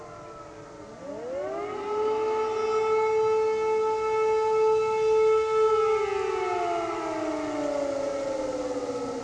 Utena, Lithuania, warning sirens
The test of the public warning and information system.